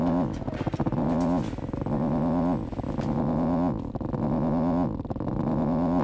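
Vibrator buzzing in a pulsing setting: a low buzz that swells and fades about once a second.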